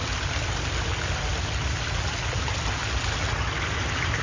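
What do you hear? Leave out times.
Steady water noise with a few short bird chirps over it.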